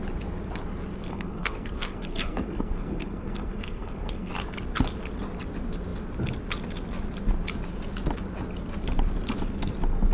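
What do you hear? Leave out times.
Close-up eating sounds: crisp crunching bites of fried papad mixed with chewing, with sharp crunches scattered irregularly throughout.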